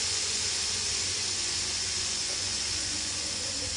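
A faint steady hiss over a low hum, with no distinct knocks or clinks.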